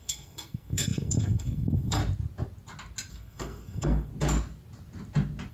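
Irregular small clicks and knocks of smart-lock hardware (keypad and mounting plate) being handled and positioned against a door, with a few duller thumps.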